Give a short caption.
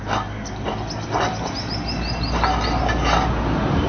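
Sunbird giving many short, high chirps that slide downwards.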